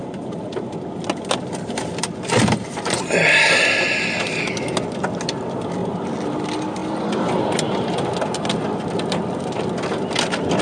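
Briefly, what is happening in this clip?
Thunderstorm wind and rain rushing steadily, with a dense patter of small taps and rattles.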